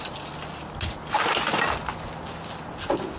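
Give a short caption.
Dry sticks and twigs being snapped by hand and pushed into a small metal stove made from a semi-truck oil filter: scattered sharp snaps and rustling of dry kindling.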